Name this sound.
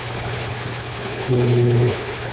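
human voice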